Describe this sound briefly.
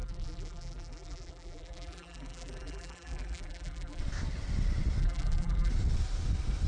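Motorcycle running steadily on the move, under heavy wind noise on the microphone.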